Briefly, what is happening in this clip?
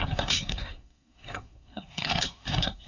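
Hard plastic clicks and knocks as toy missiles are slid into the rear launcher of a G.I. Joe HAVOC Mark II toy vehicle and pressed down until they snap into place. A string of short sharp clicks.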